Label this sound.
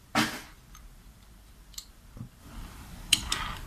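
toy car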